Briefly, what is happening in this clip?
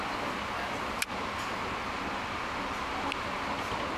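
Steady running noise of a moving train heard from inside the carriage.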